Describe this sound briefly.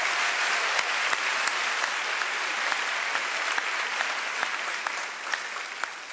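Audience applauding.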